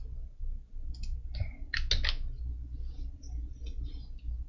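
Scattered clicks of a computer keyboard and mouse, a dozen or so irregularly spaced keystrokes and clicks, over a low steady hum.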